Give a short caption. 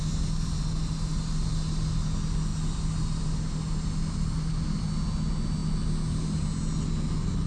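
Steady outdoor ambience: a low rumble with a constant hum, and insects trilling faintly and steadily high above it.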